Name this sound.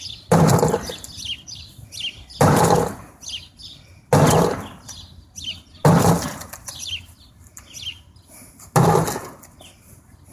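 tool impact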